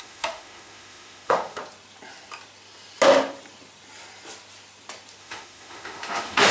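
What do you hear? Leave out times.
Kitchen handling sounds: scattered light clicks and knocks.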